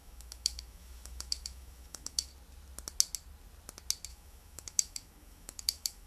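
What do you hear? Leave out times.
Close-miked crunchy chewing of crisp sweets.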